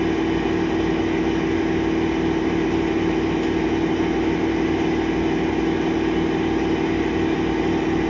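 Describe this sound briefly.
Steady machine hum with an even low throb underneath, unchanging in level; a few faint clicks.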